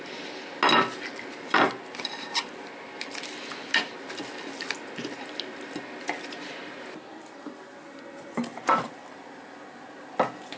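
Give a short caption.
A few sharp knocks and clicks of handling.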